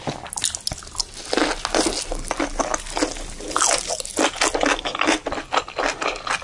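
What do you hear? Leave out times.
Close-miked chewing of Korean snack-bar food: a dense, irregular run of crunches and wet mouth clicks as one person bites and chews, with a few brief pauses.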